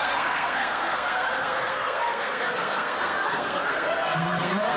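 Studio audience laughing, a steady wash of many people's laughter; a man's voice cuts in over it near the end.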